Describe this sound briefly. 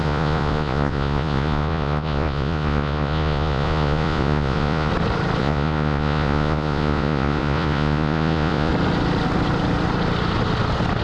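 A 1951 Vincent Comet's 500 cc single-cylinder four-stroke engine running at road speed. The exhaust note is steady, its pitch shifting a few times, with wind noise on the microphone.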